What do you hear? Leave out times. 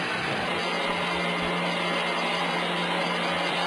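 Steady industrial machinery noise with a low hum.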